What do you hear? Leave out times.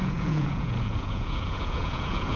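Sport motorcycle engine running at a steady cruising pitch under heavy wind rush on the microphone.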